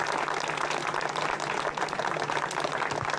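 A crowd applauding, many hands clapping together steadily.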